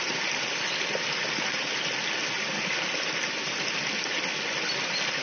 Water gently flowing in the brook.
brook, creek, flowing, liquid, relaxing, river, stream, water